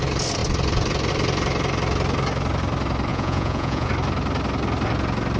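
Tractor diesel engine running steadily, with a tractor-mounted hydraulic tree shaker attached.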